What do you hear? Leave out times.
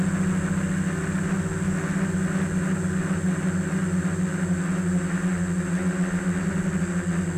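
RC aircraft's motor and propeller running, picked up by the onboard camera.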